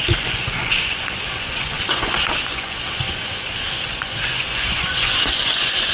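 Ski-jumping skis sliding over packed snow with a faint steady hiss and a few sharp clicks about two seconds in. The snow hiss grows louder near the end.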